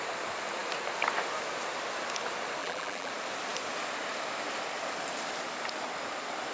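Steady rush of river water flowing over rocks, with a few brief splashes and clicks as a hooked Atlantic salmon thrashes at the surface beside the landing net.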